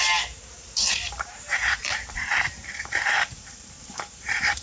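Metal spatula stirring and scraping a sticky grated-coconut-and-sugar mixture in a metal karai: a string of short, irregular scrapes. A brief pitched call sounds at the very start.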